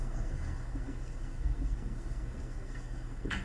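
Marker pen writing on a whiteboard: faint scratching strokes over a steady low hum.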